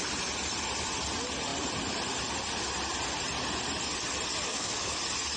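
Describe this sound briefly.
Fast-flowing floodwater rushing steadily through the gap where a railway culvert washed out, with faint voices in the background.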